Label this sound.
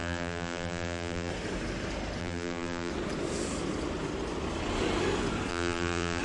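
siren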